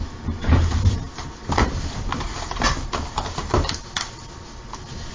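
Two cardboard hobby boxes of trading cards being shuffled and set down by hand on a table mat: a scattered series of soft knocks and rubs.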